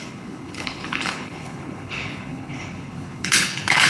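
Small hard makeup containers being handled, with faint taps and then two sharp plastic clicks and a clatter near the end.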